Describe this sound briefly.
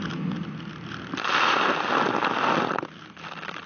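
Gurza-M armoured artillery boat running fast through choppy water: a steady engine and hull drone with rushing water.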